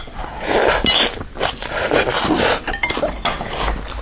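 Rice noodles being slurped and chewed, with a few sharp clinks of chopsticks and spoons against bowls.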